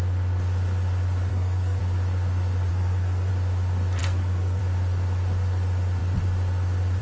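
Steady low electrical hum with faint hiss, from the recording setup. There is a faint click about halfway through and a soft low thump near the end.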